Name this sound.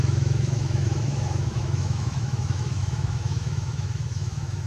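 vehicle engine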